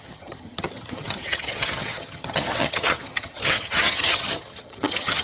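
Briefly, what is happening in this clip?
Birthday gift-wrapping paper being torn and crinkled off a boxed present, in irregular rustling bursts.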